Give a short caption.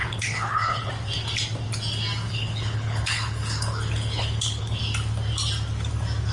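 Metal spoon and chopsticks working food on a stainless steel compartment tray.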